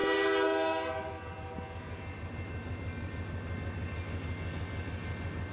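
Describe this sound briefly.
Diesel locomotive's air horn sounding the grade-crossing signal.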